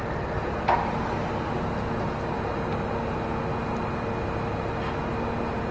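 Steady interior noise of an Osaka Municipal Subway Series 10 train, an even rumble with a constant equipment hum. A single sharp click comes about a second in, and a steady tone starts near the end.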